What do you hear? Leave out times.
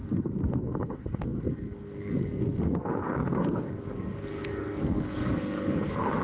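A single-engine propeller plane climbing out after takeoff and passing overhead.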